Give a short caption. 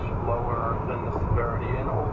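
Steady low road and engine rumble of a car driving at about 40 mph, heard from inside the cabin, with a voice from a news broadcast talking over it.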